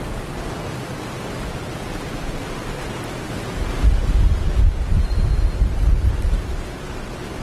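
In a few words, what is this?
background noise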